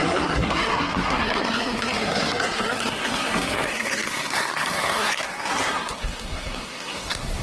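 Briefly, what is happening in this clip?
Mountain bike descending a loose gravel trail: tyres crunching over gravel and the bike rattling, under heavy wind buffeting on the microphone.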